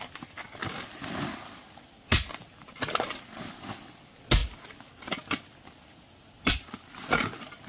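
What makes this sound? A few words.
hand tool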